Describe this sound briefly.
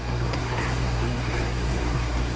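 Steady low hum with a faint hiss over it: background room noise.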